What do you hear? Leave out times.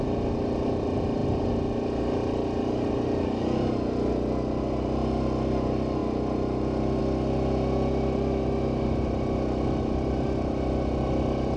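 ATV's single-cylinder engine running steadily while riding along a dirt trail.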